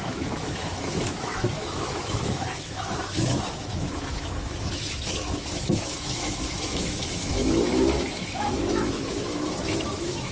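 Water running from a tap and splashing onto a screen-printing screen, washing out the unexposed photo emulsion to bring out the design. About two-thirds of the way through there is a single sharp knock.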